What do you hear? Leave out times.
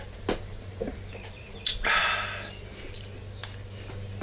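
A man drinking beer from a glass: a few small clicks of swallowing and the glass.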